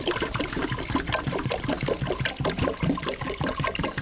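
Water pouring from a plastic jerrycan into a soot-blackened kettle, with a steady rapid gurgle.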